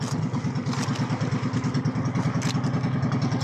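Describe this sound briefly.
The small engine of a motorized outrigger boat running steadily under way, with water rushing along the hull.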